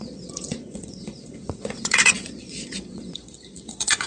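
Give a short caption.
Stainless steel plates, bowls and a ladle clinking and scraping as rice and curry are served out: scattered knocks and scrapes.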